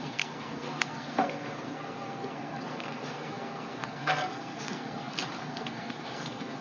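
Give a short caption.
Steady commercial-kitchen hum and hiss, with scattered light clicks and taps of a filleting knife against a plastic cutting board as a fish is cut.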